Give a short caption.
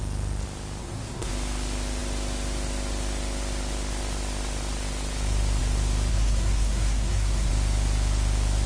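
Steady low electrical hum and hiss from a videotape transfer, with no programme sound.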